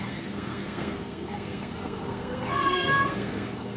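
A faint short high-pitched call, a little under a second long, about three seconds in, over a low steady background hum.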